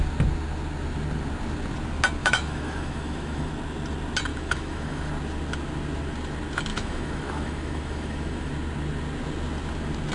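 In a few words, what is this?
screwdriver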